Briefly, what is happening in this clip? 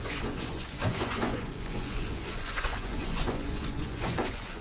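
Hands mixing chicken pieces with marinade and sliced shiitake mushrooms in a bowl: irregular soft knocks and clicks of the food and the bowl.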